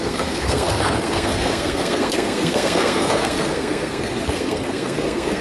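River water rushing and lapping over shoreline rocks, a steady wash that begins suddenly a moment in.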